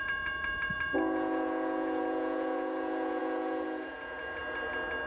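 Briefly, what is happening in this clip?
A GE Evolution-series locomotive's horn sounds the crossing pattern as a BNSF grain train approaches.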